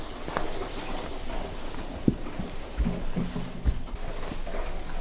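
A handheld camera being carried while its holder walks: rubbing and handling noise on the microphone, with a few footfall knocks in the middle.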